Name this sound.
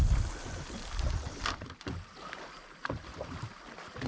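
wind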